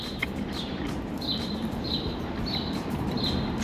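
A bird chirping over and over at an even pace, one short high chirp roughly every half second or so.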